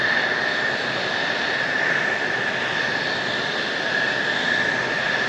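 Mitsubishi F-2 fighter's General Electric F110 turbofan running at taxi power: a steady high whine over a rushing hiss.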